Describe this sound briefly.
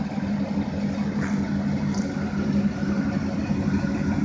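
A Chevrolet pickup truck's engine idling steadily, a constant low hum.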